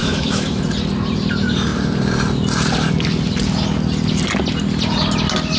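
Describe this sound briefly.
Birds chirping and fowl clucking, over a steady low hum and scattered short clicks and scrapes.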